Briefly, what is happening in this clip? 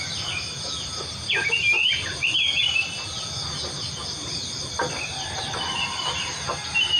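Dawn chorus of small birds chirping in quick, short notes, many voices overlapping, over a steady high-pitched drone of insects.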